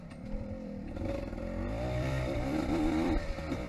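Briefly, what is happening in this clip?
Yamaha IT200 two-stroke dirt bike engine being ridden hard off-road.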